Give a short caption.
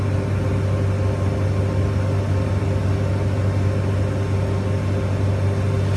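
Steady low hum with a few faint steady tones above it from the powered-up Chevalier QP2033-L CNC vertical machining center.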